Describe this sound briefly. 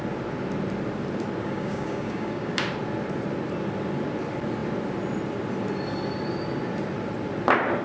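Steady room hum and hiss throughout, with a few small sharp clicks.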